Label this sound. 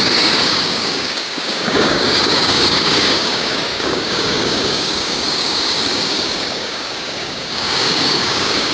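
sea waves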